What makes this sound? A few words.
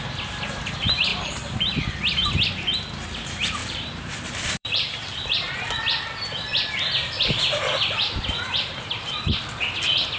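bird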